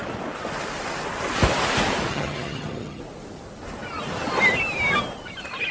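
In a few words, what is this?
ocean waves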